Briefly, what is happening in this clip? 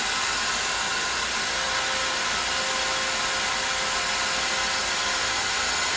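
Mazak CNC turning center running its circular-milling program: a steady, even rush of machine noise with faint steady tones as the spinning live-tool end mill is fed into the bore of the part.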